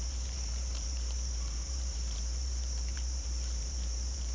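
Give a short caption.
Field ambience: a steady high insect drone over a steady low rumble.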